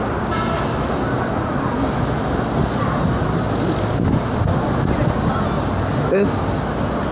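Steady city street ambience: the even hum of road traffic passing below, with a few faint knocks in the middle.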